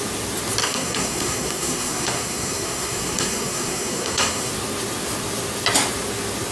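Wooden knitting needles clicking quietly as stitches are knitted: short irregular clicks about once a second, a quick cluster near the start and a double click near the end, over a faint steady hum.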